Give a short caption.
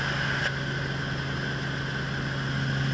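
Cabin noise of a Robinson R44 helicopter in cruise flight, heard from inside the cockpit: a steady engine and rotor drone with a strong low hum.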